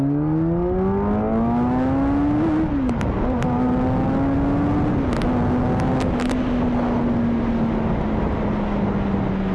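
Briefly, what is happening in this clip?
A BMW 1200 cc sport motorcycle engine accelerating hard.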